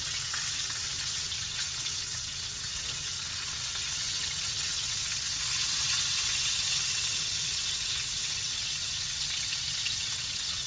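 Pieces of fish sizzling in hot oil in a stainless steel frying pan as they are turned with tongs: a steady, even hiss with a low steady hum underneath.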